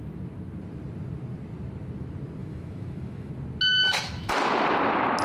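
A shot timer's start beep, then about 0.7 s later a single pistol shot drawn from the holster, echoing through the indoor range. The first shot is timed at 0.69 s from the beep.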